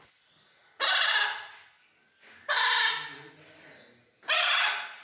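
Blue-and-yellow macaw giving three loud, harsh squawks, each about half a second long and a bit under two seconds apart.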